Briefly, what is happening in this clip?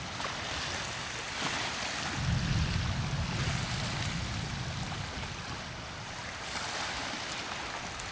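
Storm wind buffeting the microphone over small waves breaking on the shore.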